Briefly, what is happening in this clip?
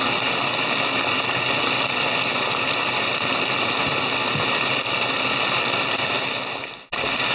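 Simmered hijiki with vegetables, soybeans and fried tofu bubbling and sizzling steadily in a frying pan as the last of its soy-dashi liquid cooks down.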